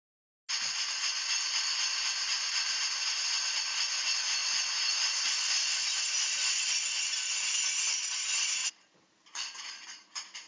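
Dense, continuous jangling of metal cutlery and bowls on stage costumes, starting suddenly and cutting off abruptly about eight and a half seconds in. A few scattered metallic clinks follow near the end.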